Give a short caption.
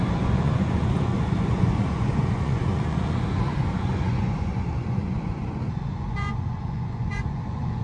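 A car accelerating hard, its engine note rising and falling over a steady rush of road and wind noise.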